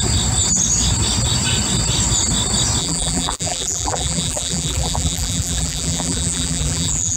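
Steady, high-pitched chorus of insects in summer woodland, with a regular pulsing trill under a continuous high hiss. The sound drops out briefly about three and a half seconds in, and a few faint short chirps follow.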